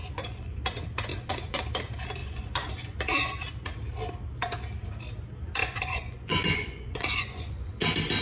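Metal saucepan and utensils clinking and tapping on a stovetop, scattered knocks with a quick run of sharp taps near the end, over a low steady hum.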